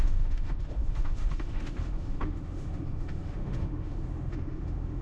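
Inside the cab of a Hymer MLT 580 4x4 camper van on a Mercedes Sprinter base, driving slowly over sand: a low engine and road rumble with scattered small knocks and rattles. The rumble gets quieter about halfway through as the van eases off to stop.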